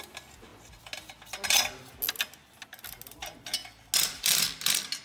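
Irregular metal clinks and scrapes of a wrench being worked onto an exhaust manifold flange nut, in two short clusters.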